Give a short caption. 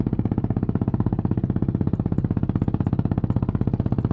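A steady low engine drone that hardly changes.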